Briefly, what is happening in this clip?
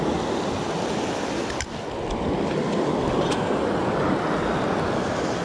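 Steady rush of fast-flowing Kaveri River water over rapids.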